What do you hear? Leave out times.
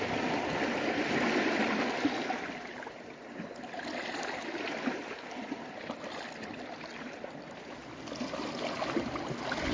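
Shallow sea water lapping and trickling among shore rocks, swelling and fading as small waves wash in, with one louder wash late on.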